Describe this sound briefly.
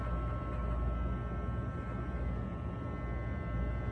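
Corded electric hair clipper buzzing steadily as it trims hair at the side of the head above the ear.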